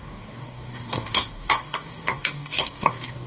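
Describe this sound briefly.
Kitchen knife slicing cooked chicken breast on a wooden cutting board, a steady series of regular taps. After a short stretch of louder noise, liquid seasonings are poured into a glass mug.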